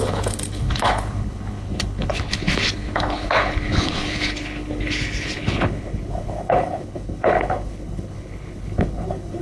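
Scattered taps and knocks with some rustling, a baby's hands and knees on a laminate floor as it crawls.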